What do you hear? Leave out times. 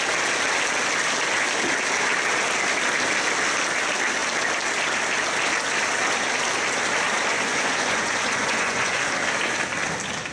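Audience applauding.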